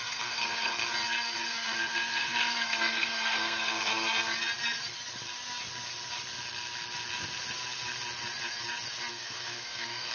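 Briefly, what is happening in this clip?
Angle grinder with an abrasive disc grinding a granite countertop edge to a rounded shape: a steady motor whine over grinding noise, its pitch shifting a little as it bears on the stone.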